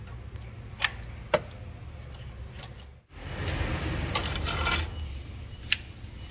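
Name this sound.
spanner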